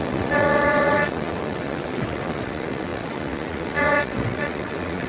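Hobby metal detector with an analogue meter sounding buzzy tone signals as its coil sweeps wet beach sand, the sign that metal lies under the coil: one beep under a second long about half a second in, then a short beep and a brief blip about four seconds in. A steady hiss of surf runs underneath.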